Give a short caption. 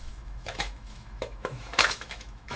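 Trading-card packs being handled: plastic wrappers crinkling and rustling.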